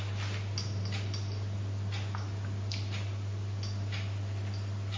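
Steady low electrical hum with faint, irregular high-pitched ticks and clicks scattered over it, about one or two a second, during close-up soldering on wire joints.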